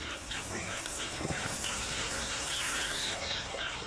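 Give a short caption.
A flock of small birds chirping in quick, overlapping calls, over a steady faint hiss.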